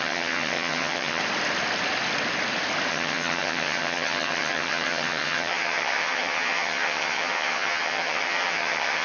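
Steady rushing and babbling of a shallow river, with no bird calls; the deepest part of the sound falls away about five and a half seconds in.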